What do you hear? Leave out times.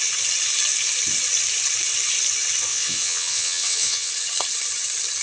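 Chopped meat frying in oil in a pot: a steady high sizzle with scattered small pops and crackles.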